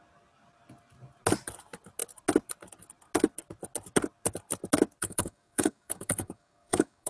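Quick, irregular clicking of computer keys and mouse buttons, some clicks in tight clusters. It starts about one and a half seconds in and stops shortly before the end.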